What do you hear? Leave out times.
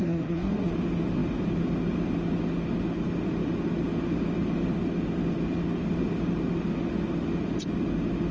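Steady drone inside a car's cabin while the car sits stationary with its engine idling.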